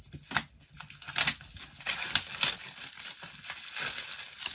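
Wrapping being crinkled and torn as books are unwrapped: faint, scattered rustles and short rips.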